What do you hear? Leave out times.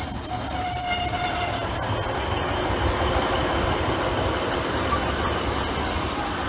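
Northern Class 150 Sprinter diesel multiple unit running slowly past along the platform: underfloor diesel engine and wheel rumble.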